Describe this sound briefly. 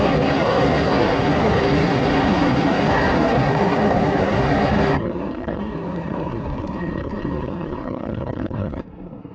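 Loud, steady jet-fighter engine noise on an aircraft carrier's flight deck.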